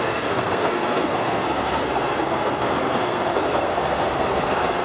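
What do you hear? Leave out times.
Postojna Cave's narrow-gauge electric tourist train running along its track, a steady rattle and rumble of wheels and cars.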